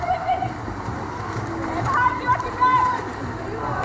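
Spectators shouting from the poolside: one drawn-out call near the start and a few high-pitched yells about two to three seconds in, over steady crowd noise.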